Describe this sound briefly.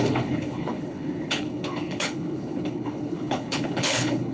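Whirlpool washing machine motor humming steadily while powered but not turning: the washer neither agitates nor spins, even with a new capacitor fitted.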